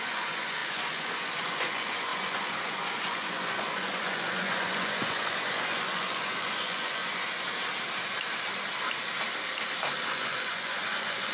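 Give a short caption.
OO-gauge model trains running on the layout's track.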